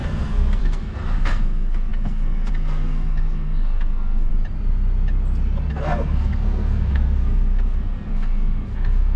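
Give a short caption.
Refuse truck's diesel engine running while it drives, heard from inside the cab, with steady road noise. The engine note shifts up and down as the truck speeds up and slows.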